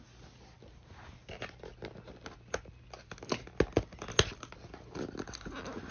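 Cardboard door of an advent calendar being pried and torn open by hand: a run of dry clicks and paper scrapes that gets busier about one and a half seconds in, with two sharper snaps a little past the middle.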